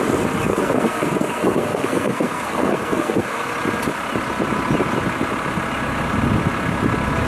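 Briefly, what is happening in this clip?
Farm tractor engine running steadily while it carries a loaded front-end bucket.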